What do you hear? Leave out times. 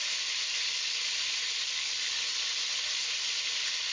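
Marinated chicken pieces sizzling steadily in hot oil in a large aluminium pot as more pieces are laid in.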